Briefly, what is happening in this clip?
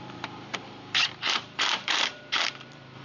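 Cordless drill/driver with a socket extension running bolts in, its motor humming steadily.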